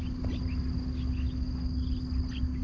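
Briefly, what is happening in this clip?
Insects, crickets among them, trilling steadily: a continuous high tone with a faster pulsing one above it and scattered short chirps. Under them are wind rumbling on the microphone and a steady low hum.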